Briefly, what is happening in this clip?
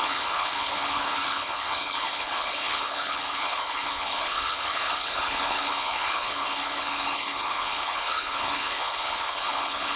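Vevor ultrasonic vinyl record cleaner running: a loud, steady high-pitched whine over a hiss, with a faint low hum that keeps coming and going.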